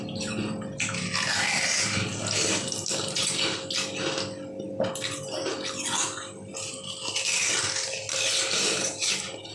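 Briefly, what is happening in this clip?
Close-up wet eating sounds of a translucent green jelly-like food.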